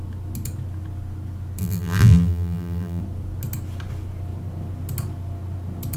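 Computer mouse clicking at irregular intervals as count markers are placed on a drawing, with one loud thump about two seconds in, over a faint steady low hum.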